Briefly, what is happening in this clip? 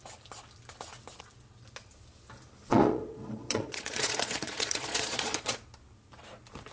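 Light clicks of kitchen items being handled.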